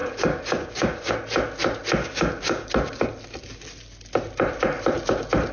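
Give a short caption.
A long kitchen knife shredding a head of cabbage on a wooden cutting board.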